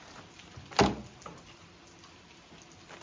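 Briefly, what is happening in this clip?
Handling noises from skinning a hanging rabbit carcass.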